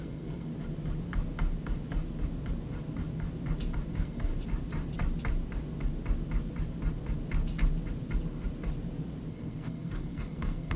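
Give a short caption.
Flat paintbrush brushing back and forth across a small textured canvas in quick, short scratchy strokes.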